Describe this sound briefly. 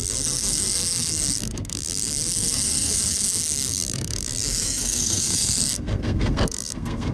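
Small wooden boat's engine running at trolling speed under a steady hiss of wind and water.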